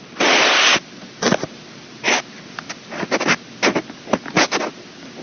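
Stylus drawing on an iPad's glass screen: one long stroke about half a second in, then a series of short taps and scratches.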